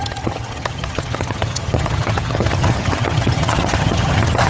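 Rain falling on the leaves of wet woodland, with many irregular drops ticking close by and a low rumble underneath that builds about a second in.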